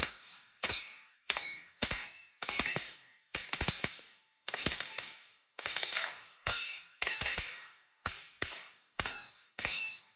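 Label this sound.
rifle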